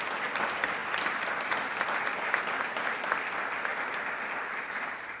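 Audience applauding steadily, a dense patter of many hands clapping that dies away at the very end.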